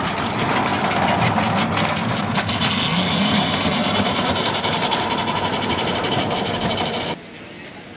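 Ride-on miniature railway locomotive and its wagon passing close by: a small drive running with a steady mechanical whir while the wheels click over the rail joints. The sound cuts off sharply near the end.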